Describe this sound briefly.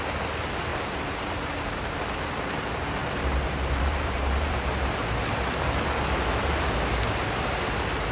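Steady rain falling on a garden and a wet wooden deck.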